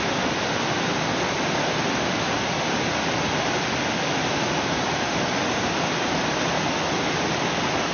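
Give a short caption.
Steady rushing of a fast river swollen with floodwater after heavy rain, churning over rapids.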